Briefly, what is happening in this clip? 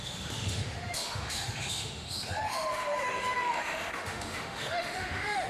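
A basketball bouncing on a hardwood gym floor during play, mixed with indistinct shouting and chatter from players and spectators, echoing in a large gym.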